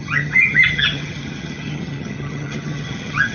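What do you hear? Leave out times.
Caged pet parrots chirping.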